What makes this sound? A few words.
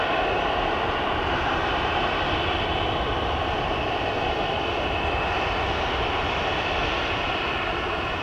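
jet engine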